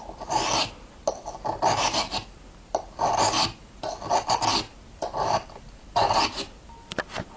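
Steel pocket-knife blade rasping back and forth on the coarse 150-grit side of a wet water stone, a run of separate scraping strokes about one or two a second while the badly blunted edge is reprofiled. A single sharp click sounds about seven seconds in.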